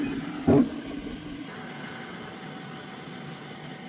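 Anycubic Kobra 2 Max 3D printer's stepper motors humming steadily, with a sharp tap about three-quarters of a second in; about a second later the motor hum cuts out as the print is stopped, leaving the steady whir of the printer's fans.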